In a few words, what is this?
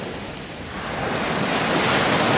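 ocean waves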